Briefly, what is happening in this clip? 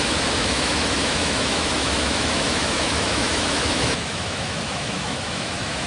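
Water rushing steadily over the tiered limestone cascades of Kuang Si Falls.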